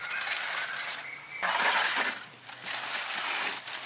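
Aluminium foil and banana leaf crinkling and rustling as hands pull the wrapping open, in irregular surges that are loudest about two seconds in.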